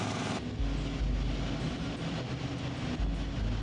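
Boat engine running steadily under way, a low drone heard on board. A higher hiss over it drops away about half a second in.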